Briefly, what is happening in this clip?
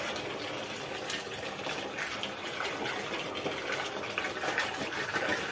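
Water poured from an aluminium kettle in a thin steady stream, splashing into a large aluminium bowl of liquid.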